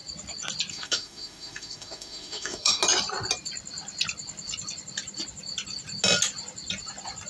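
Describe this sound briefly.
Metal spoons and chopsticks clinking and scraping against ceramic porridge bowls as people eat.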